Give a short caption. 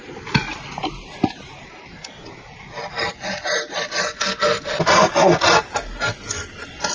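Hand saw cutting wood in bouts of scraping strokes.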